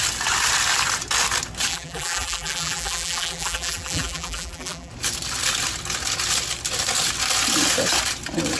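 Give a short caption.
Aluminium foil being folded and crimped by hand, crinkling in irregular spells with short pauses.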